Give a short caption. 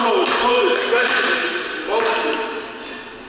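Men's voices talking, quieter than the loud voice just before.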